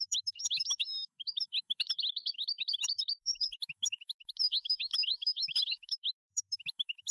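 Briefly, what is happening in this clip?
European goldfinch singing.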